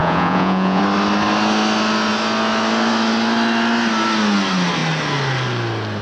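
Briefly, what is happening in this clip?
Fiat Uno hatchback's engine revving hard in the slalom.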